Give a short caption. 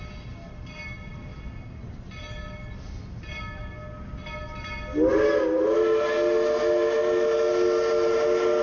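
Narrow-gauge steam locomotive No. 190, a 1943 Baldwin 4-6-0, blows a loud multi-note chime steam whistle.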